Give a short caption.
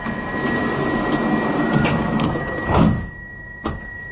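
Stockholm metro train standing at a station platform.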